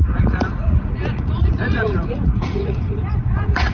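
Softball bat hitting a soft-tossed ball, a single sharp crack with a brief ring near the end. A lighter knock comes about half a second in, with faint voices in between.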